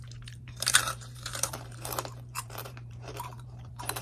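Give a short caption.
Crunching and chewing of Takis rolled tortilla chips, two people biting into them.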